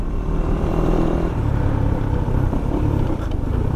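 Honda Winner X 150 motorcycle's single-cylinder engine running steadily while riding, with road and wind noise.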